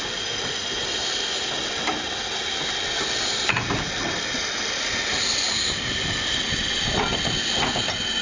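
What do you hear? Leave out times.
Small steam tank locomotives, SECR P class No.323 'Bluebell' shunting Stepney and Baxter, moving slowly past close by. Steam hisses steadily and grows louder as they approach, with a few sharp metallic clanks from the wheels and couplings.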